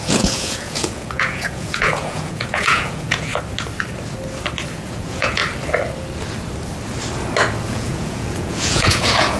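Scattered light clinks and taps of a glass bowl and utensil against a stainless steel mixing bowl, a dozen or so sharp knocks at uneven intervals, as egg-yolk batter is poured onto whipped egg whites.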